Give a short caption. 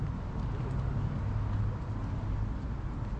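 City street ambience: a steady hum of road traffic from passing cars.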